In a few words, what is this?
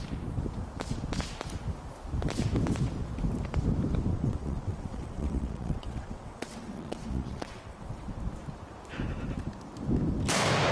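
firecracker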